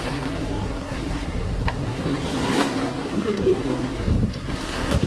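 Stand-up jet ski's two-stroke engine heard across the water, its pitch rising and falling as it spins and drifts, with wind noise on the microphone.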